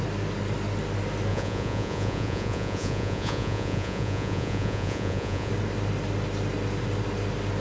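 Steady low mechanical hum, with a few faint short clicks of a knife trimming sinew from a pork tenderloin on a plastic cutting board.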